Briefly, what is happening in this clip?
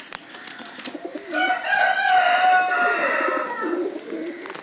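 Domestic pigeons cooing in a loft.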